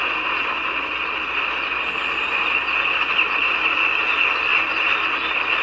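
Freight train of tank cars rolling past a grade crossing: a steady hiss of wheels on rail, with little low rumble.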